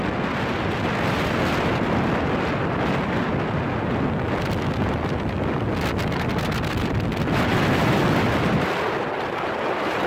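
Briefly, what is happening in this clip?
Heavy wind buffeting the microphone aboard a small open motorboat under way, a dense steady rush.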